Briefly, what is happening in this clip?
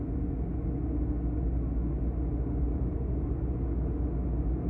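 Dark, low rumbling drone of a theatrical soundtrack.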